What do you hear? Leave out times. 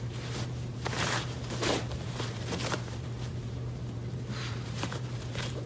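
Shih Tzu tearing and chewing a paper towel.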